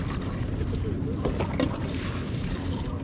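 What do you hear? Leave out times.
Wind buffeting the microphone and water sloshing around a sit-on-top fishing kayak, with scattered sharp clicks and knocks from fishing gear being handled.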